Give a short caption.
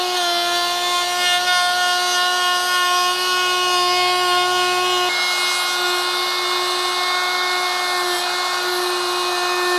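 Compact router spinning a rabbeting bit and cutting a rabbet along the inside edge of a walnut frame: a steady high motor whine with the rasp of the bit chewing wood.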